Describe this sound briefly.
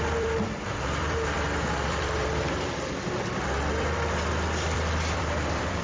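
Wheel loader's diesel engine running close by as the machine drives and turns.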